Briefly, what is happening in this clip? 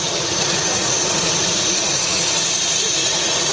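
Helicopter turbine engine and rotor running steadily on the landing pad: a constant high turbine whine over a steady rushing noise.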